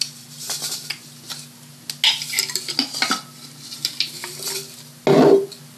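Glass jar being handled: scattered clicks and clinks of glass and lid, with one loud knock about four and a half seconds in.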